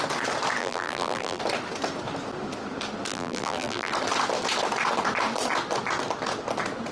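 Audience applauding: many hands clapping irregularly, thinning briefly about two and a half seconds in, picking up again, and dying away near the end.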